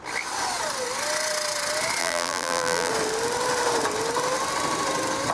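Electric drill boring a half-inch hole clear through 3/8-inch plywood. The motor whine sags and recovers as the bit bites into the wood, and stops abruptly near the end once the bit is through.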